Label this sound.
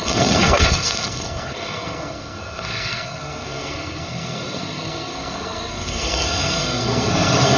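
golf club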